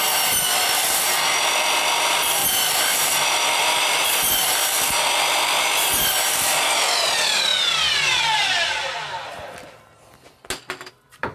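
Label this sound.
mitre saw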